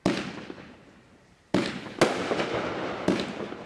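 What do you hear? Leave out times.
Dominator DB5801 Extreme Caution, a 63-shot 500-gram consumer firework cake, firing.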